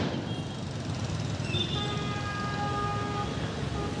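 Street traffic with a vehicle horn: one held honk of about a second and a half a couple of seconds in, and a short honk near the end. The tail of a firecracker bang fades away at the very start.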